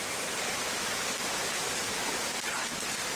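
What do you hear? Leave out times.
Steady hum and hiss of honeybees around an open hive.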